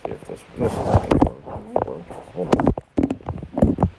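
Handling noise: a string of sharp clicks, knocks and rustles as the phone is moved and the chip packaging is handled, with the two loudest knocks near the end.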